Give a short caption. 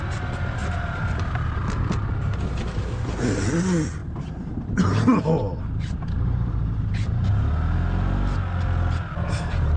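Golf cart driving through fresh snow: its motor runs with a steady low rumble.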